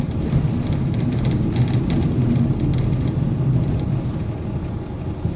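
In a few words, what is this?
diesel railcar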